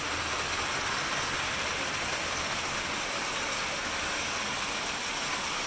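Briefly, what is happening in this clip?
Model trains running on the layout's track loops.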